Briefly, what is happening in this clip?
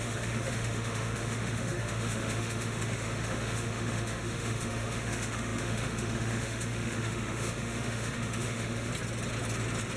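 Tractor engine running steadily under load while its haybine mower-conditioner cuts hay, the engine hum mixed with the constant noise of the haybine's reel, cutter and rolls.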